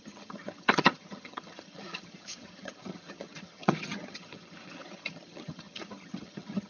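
Young puppies nibbling and mouthing at a hand: faint scattered little mouth clicks and chewing sounds, with louder clicks about half a second in and again about three and a half seconds in.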